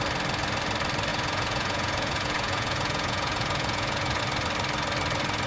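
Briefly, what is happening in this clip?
Perodua Ativa's 1KR-VET 1.0-litre turbocharged three-cylinder petrol engine idling steadily, heard close up with the bonnet open.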